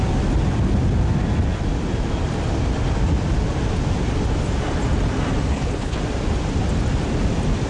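Steady, loud rumble of wind buffeting the microphone, mixed with the wash of ocean surf; the sound drops out for an instant near the end.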